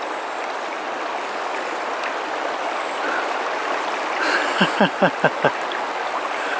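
Steady rush of running water after heavy rain. A few short voice sounds come through about four and a half seconds in.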